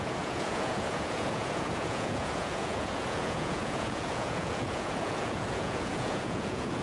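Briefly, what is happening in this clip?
River rapids: whitewater rushing over rocks in a steady, unbroken rush.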